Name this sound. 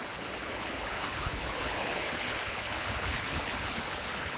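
rain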